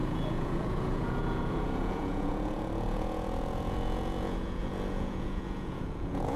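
Motorcycle engine running on the move, its pitch climbing steadily for a few seconds as it accelerates, over constant road and wind noise. Near the end a brief tone slides down in pitch.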